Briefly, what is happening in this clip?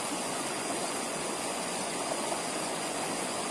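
Steady rush of flowing stream water, an even hiss at a constant level.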